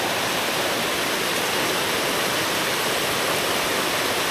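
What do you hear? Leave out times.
Steady rushing water of a river, a dense even hiss with no pauses. Its tone and loudness shift abruptly a few times, as at cuts between shots.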